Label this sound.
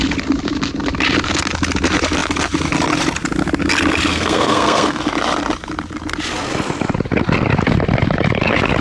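ice skates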